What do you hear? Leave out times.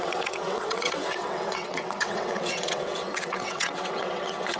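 Sped-up sound of hand tools working on a car door's inner steel panel: a rapid run of metallic clicks and clinks as screwdriver and ratchet undo the window regulator and motor nuts.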